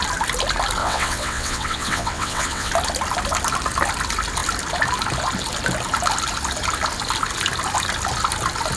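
Filtered water from a small pond pump falling and trickling steadily into a garden pond, with scattered small splashes throughout.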